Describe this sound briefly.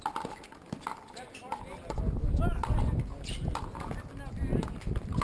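Pickleball rally.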